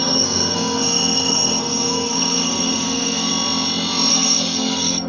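Bench grinder running with a steady whine and ringing tones as a piece of steel is held against the spinning wheel. The higher tones cut out just before the end.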